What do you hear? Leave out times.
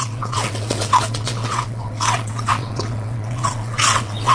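A person chewing a crunchy snack close to the microphone: irregular crunches.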